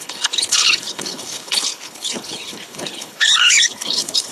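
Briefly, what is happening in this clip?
Birds calling outdoors.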